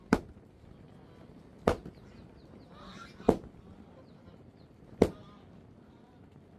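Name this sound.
strikes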